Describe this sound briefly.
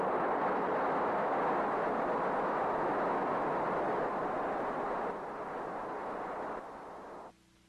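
A 16,000-pound-thrust rocket motor firing as a Marlin test missile leaves the water and climbs.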